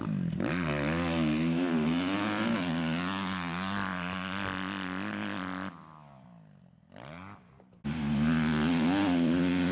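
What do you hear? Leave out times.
Kawasaki KX250F single-cylinder four-stroke motocross bike revving up and down as it is ridden through corners, its pitch rising and falling with the throttle.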